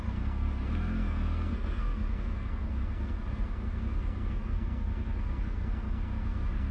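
Motorcycle engine running steadily on the move, with a heavy low rumble under the engine note.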